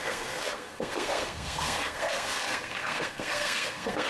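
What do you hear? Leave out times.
Corrugated cardboard being handled, bent and folded by hand: a string of short scraping, rubbing rustles.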